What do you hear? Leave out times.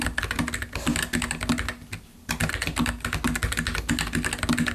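Fast typing on an Azio Cascade Slim low-profile mechanical keyboard with Gateron low-profile brown tactile switches and foam dampening in the case: a steady clatter of keystrokes, broken by a few short pauses.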